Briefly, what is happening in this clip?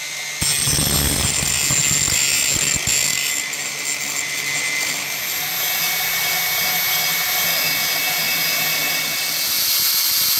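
A sanding drum in a power drill grinding rust off a steel ripping tine.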